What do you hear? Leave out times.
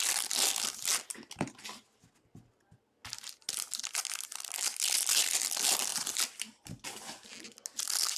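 Foil wrappers of 2021 Bowman baseball card packs being torn open and crinkled by hand.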